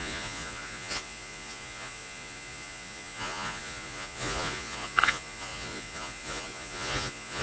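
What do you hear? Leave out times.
Filament change on a paused 3D printer.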